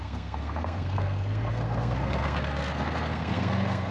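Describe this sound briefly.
Chevrolet 327 small-block V8 in a 1965 Impala SS, running.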